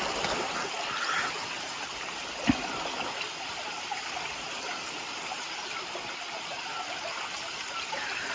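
Shallow mountain stream trickling steadily over rocks, with a single brief thump about two and a half seconds in.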